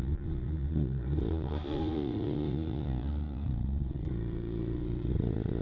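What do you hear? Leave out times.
Motorcycle engine running under way, revving up and changing gear several times.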